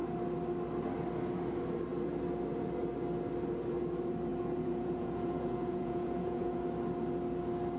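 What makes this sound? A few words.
miter saw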